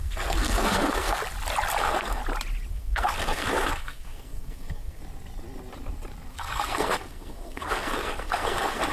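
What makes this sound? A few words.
water splashing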